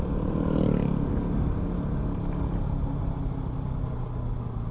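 KTM RC 200's single-cylinder engine running while riding, busier in the first second and a half, then settling into a steady hum.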